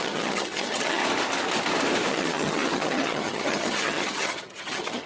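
Brown kraft packing paper crinkling and rustling as it is crumpled and pulled out of a shipping box, a dense crackly rustle that eases off near the end.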